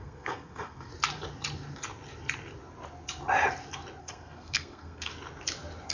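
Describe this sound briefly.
Close-up chewing of a mouthful of tahu bakso (fried tofu stuffed with meatball) and noodles: a steady run of small wet clicks and lip smacks.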